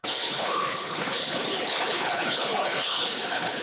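Basketball being dribbled on a hardwood gym floor during a game, with short high-pitched sneaker squeaks and crowd voices echoing in the gym. The sound cuts out for an instant about a third of half a second in.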